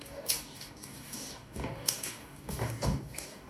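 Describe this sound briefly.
Close-up eating sounds: wet smacking and squishing as rice is mixed and eaten by hand from metal plates, in scattered short clicks over a steady low hum.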